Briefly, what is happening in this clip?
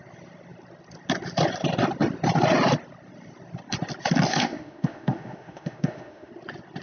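Cardboard ammunition box being handled and opened: several bursts of cardboard scraping and rustling, with a few short light taps in between.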